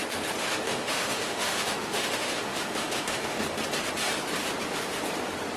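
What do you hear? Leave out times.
Hands patting and squeezing a soaking-wet, soapy wool felt heart in the wet-felting process: a faint, rapid run of soft wet pats and squelches.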